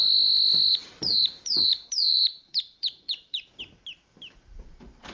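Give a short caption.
A high, bird-like whistled call.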